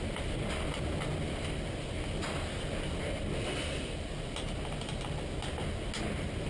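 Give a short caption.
Irregular small clicks and taps of a screwdriver and screws against the open plastic case of a Turnigy 9X radio transmitter, as the screws of the throttle ratchet assembly are undone.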